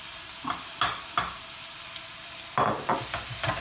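Onions and garlic frying in oil and butter in a non-stick pan, a steady sizzle. A silicone spatula clicks against a plate a few times in the first half and knocks against the pan in a louder cluster about three seconds in.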